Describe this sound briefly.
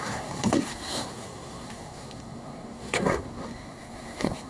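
Irregular sharp plastic clicks and knocks from fingers working at a car's wiring-harness connector, trying to release its clip.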